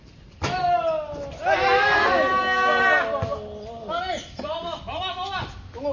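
A man's long, drawn-out shout, held for about a second and a half and sliding slightly down in pitch, with short shouted calls after it. It comes just after a single sharp knock of the basketball about half a second in.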